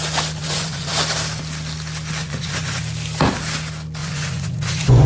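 Clear plastic bag of udon noodles crinkling and rustling as it is worked open by hand, with one sharp snap about 3.2 seconds in as the bag gives way. A steady low hum runs underneath and grows louder near the end.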